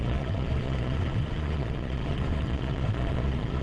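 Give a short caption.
Harley-Davidson motorcycle's V-twin engine running steadily under way, with a low, even drone and wind rushing past.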